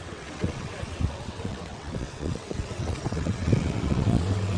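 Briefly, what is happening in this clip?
Car-show parking-lot ambience: distant voices and a car engine running, with wind rumbling on the phone's microphone.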